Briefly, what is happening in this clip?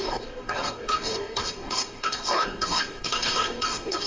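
A metal tool clinking and scraping against a metal cooking pot.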